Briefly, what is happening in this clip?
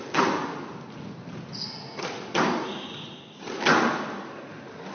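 A squash rally.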